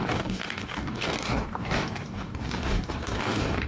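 Plastic packaging and hair-mask sachets crinkling and rustling as packaged items are handled and shuffled in a box, with irregular sharp crackles.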